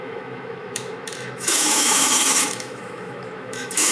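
A two-handle bathroom sink faucet is worked: a couple of clicks from the handle, then water rushes from the tap into the basin for about a second, stops, and starts again near the end.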